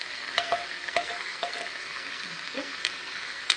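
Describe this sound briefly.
Fish frying in hot oil in a metal pan: a steady sizzle, with a few sharp clicks spread through it.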